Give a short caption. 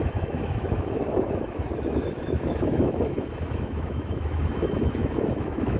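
Diesel engine of a JCB Loadall 535 telehandler running steadily throughout, its level swelling and dipping a little.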